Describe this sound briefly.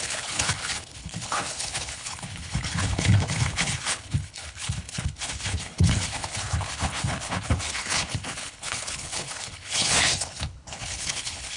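Handling noises.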